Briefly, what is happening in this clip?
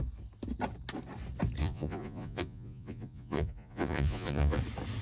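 Jeep JL's plastic lower dash trim panel being pried off its six push clips with a plastic trim tool: a run of clicks, knocks and plastic rattles as the clips pop loose.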